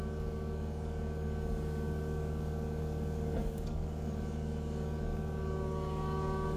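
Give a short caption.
Engine of a heavy land-clearing machine running steadily, a constant drone with a steady whine above it that shifts slightly a couple of times.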